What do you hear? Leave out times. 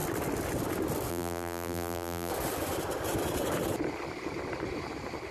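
Diesel engine of a hydraulic excavator running steadily while it swings a loaded bucket over a dump truck, with nearby dump-truck engines also running.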